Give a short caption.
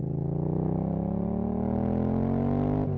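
2019 Yamaha MT-07's 689 cc parallel-twin engine through an Akrapovic full exhaust system, running at a steady low note.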